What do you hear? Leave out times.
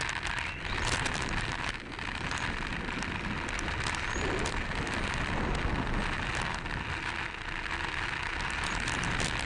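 Onboard sound of a 1/10 scale electric touring car lapping an asphalt track.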